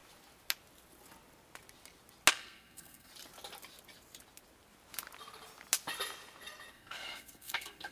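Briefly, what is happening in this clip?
Wood fire crackling in a metal fire pit.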